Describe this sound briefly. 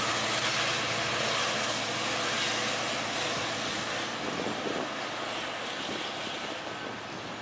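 A train horn sounds several chord blasts.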